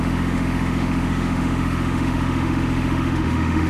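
Yanmar 186D's 18-horsepower three-cylinder diesel engine running steadily at about half throttle, its note changing slightly about three and a half seconds in.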